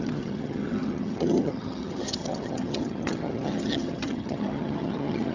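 A magnet fishing magnet and its catch of rusty rebar hauled out of the water and onto a boat: a heavy thump about one and a half seconds in, then several sharp metallic clicks and knocks, over a steady low rumble.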